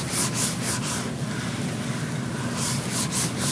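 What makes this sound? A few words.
whiteboard eraser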